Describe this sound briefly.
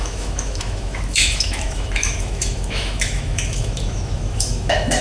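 A man drinking cola from a glass, swallowing it in gulps.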